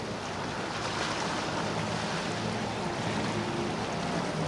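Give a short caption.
Outboard engines of powerboats running through an inlet over surf, with waves and wind.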